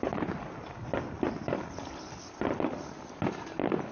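Aerial firework shells bursting: about a dozen sharp bangs at irregular intervals, some coming in quick pairs and triples.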